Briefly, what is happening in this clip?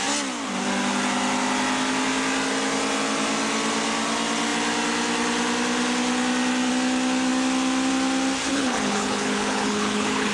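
Honda Civic VTi B16 four-cylinder engines with aftermarket intakes and end-pipe exhausts accelerating hard from a rolling start. The engine note climbs steadily through the gears, broken by three upshifts.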